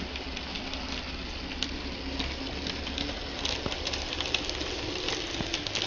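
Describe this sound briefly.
Model railway diesel locomotive running along the track with its wagons: a steady whirring hiss from the motor and wheels, with a stream of small clicks as the wheels cross rail joints and points.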